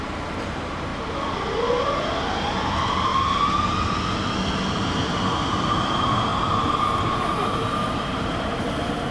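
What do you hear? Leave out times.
Articulated low-floor tram rolling over curved track, its steel wheels squealing against the rails.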